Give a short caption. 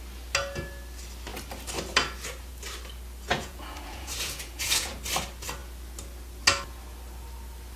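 Red spatula scraping cream cheese mixture off a stand mixer's flat beater and around its stainless steel bowl.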